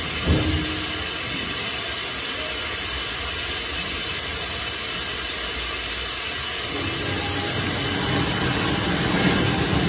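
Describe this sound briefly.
ABS core slitting machine running, its circular blade cutting a spinning plastic core tube into rings, with a steady hiss.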